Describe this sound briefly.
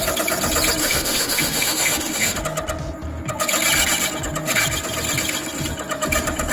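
Centre lathe running while a parting tool cuts a groove into a spinning brass bar supported by a rotating centre. The cut is a fast, even rattle.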